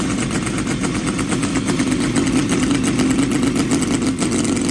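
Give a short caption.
HL VX-800 scale model V8 petrol engine running steadily, loud and even throughout.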